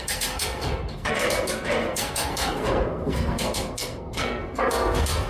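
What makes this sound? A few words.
metal rack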